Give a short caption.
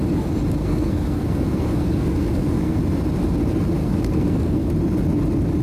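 Steady low rumble inside the cabin of a Boeing 757-200 on final approach with flaps extended, from the engines and the air rushing past.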